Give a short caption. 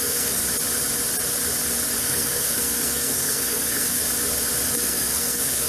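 Abene milling machine running a 1-inch roughing end mill through a 45-degree V cut in a metal block, a steady machine hum with a constant hiss of mist coolant.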